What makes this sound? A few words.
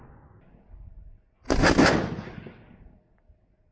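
rifle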